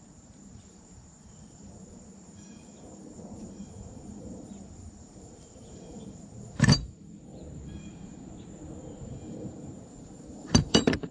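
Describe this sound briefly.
Black iron pipe fittings being screwed together by gloved hands, a low scraping and rubbing of the doped threads, broken by sharp metal clinks.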